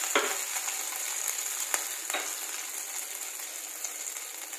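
Grated ginger, whole cumin, asafoetida and cloves sizzling in a tablespoon of hot oil in a steel kadhai: a steady frying hiss, with a few sharp clicks about half a second, one and a half and two seconds in.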